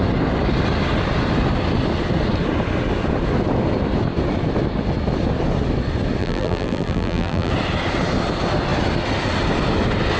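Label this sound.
turboprop aircraft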